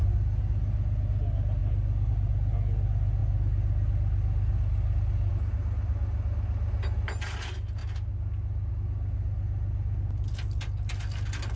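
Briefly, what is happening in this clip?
A truck engine idling steadily, with tow chains repeatedly rattling and clanking against the semi tractor's steel frame and fifth wheel as they are handled.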